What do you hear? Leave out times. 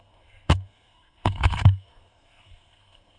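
Sharp knocks and clatters of abseiling gear on or against the helmet-mounted camera.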